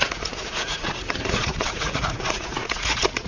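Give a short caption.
Irregular rustling and crackling with many small clicks: handling noise from a handheld camera being moved about.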